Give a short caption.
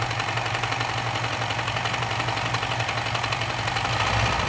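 Pfaff 209 sewing machine running steadily at speed, sewing a straight stitch through two layers of thin fabric: motor hum with fast, even needle ticking.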